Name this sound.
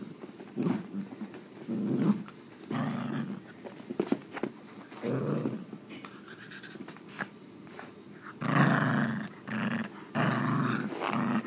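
dog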